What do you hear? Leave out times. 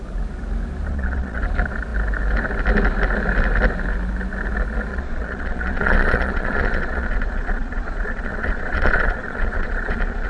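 A city bus heard from inside while driving.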